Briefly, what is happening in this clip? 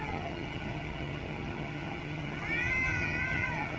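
Cats meowing at each other in a face-to-face standoff: about ten drawn-out calls that rise and fall in pitch, spaced by short pauses.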